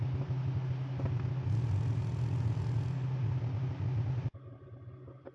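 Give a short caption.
Kitchen range hood fan running: a steady low hum with an airy hiss.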